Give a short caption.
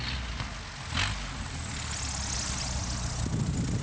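Piper Super Cub's piston engine and propeller running steadily.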